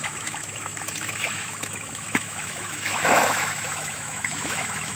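Pangas catfish splashing and churning at the surface of a pond, with scattered small splashes and a bigger splash about three seconds in.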